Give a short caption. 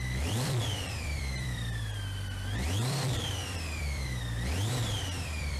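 BMW K100's 987 cc four-cylinder fuel-injected engine idling steadily.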